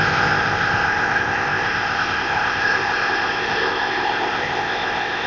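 Boeing 767-330ER's jet engines at takeoff power as the airliner climbs away: a steady rushing roar with a steady whine on top.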